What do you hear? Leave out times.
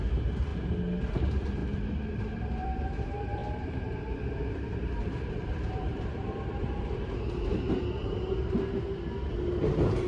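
Keikyu 1000 series train heard from inside the car: the Mitsubishi full-SiC VVVF inverter and traction motors whine in several tones that rise slowly in pitch as the train picks up speed, over a steady rumble of wheels on rail.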